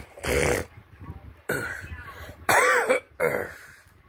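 A person coughing and clearing their throat in about five short, harsh bursts, one of them voiced with a rising and falling pitch.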